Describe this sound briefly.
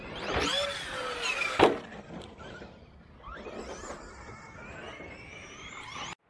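Electric RC monster truck's brushless motor whining, the pitch rising and falling as it accelerates and lets off.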